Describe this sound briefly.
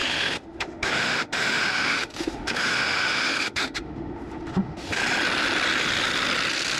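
Turning tool cutting the inside of a large blue pine bowl spinning on a wood lathe: a steady scraping hiss of the cut, broken by several short gaps as the tool is lifted off the wood.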